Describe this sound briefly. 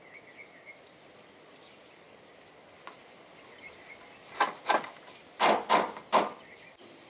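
Metal scraping and clattering in short bursts as cooked khoya is scraped out onto a steel tray, ending in one sharp knock. Faint birdsong chirps in between.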